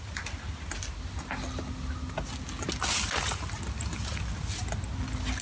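Footsteps crunching through dry grass and twigs: irregular crackles, with one louder snap about three seconds in, over a low rumble.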